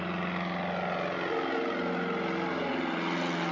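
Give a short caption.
Piper Super Cub floatplane's engine and propeller at full takeoff power, a steady drone.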